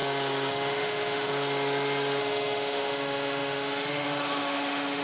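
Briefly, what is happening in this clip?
Stihl BG 86 handheld leaf blower's two-stroke engine running steadily at high speed, a continuous drone over the rushing hiss of air from its tube.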